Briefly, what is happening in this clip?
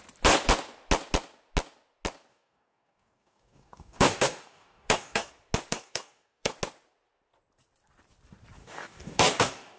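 Handgun fired in rapid pairs and strings of several shots.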